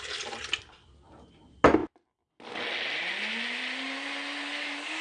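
NutriBullet Rx blender grinding onion, garlic and ginger with water. The motor spins up and its whine rises in pitch over about two seconds, then holds steady. Just before it starts there is a single sharp knock.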